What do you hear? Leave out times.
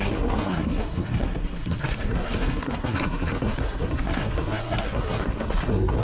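Wind buffeting the microphone over the rush of knobbly tyres on a rough dirt singletrack, with a constant scatter of knocks and rattles from the electric mountain bike jolting over roots and ruts at speed.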